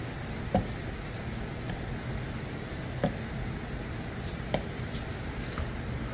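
Two-part resin being stirred in a mixing cup: a stir stick scraping around the cup, with a few light taps against its side.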